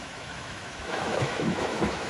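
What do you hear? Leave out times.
A person swimming in a lake pool, with water splashing from the strokes, over a steady trickle of water falling from a mossy overhang.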